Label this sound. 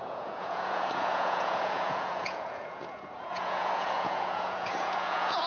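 tennis rally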